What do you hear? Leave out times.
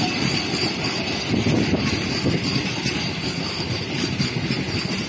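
MEMU electric passenger train running past on the rails.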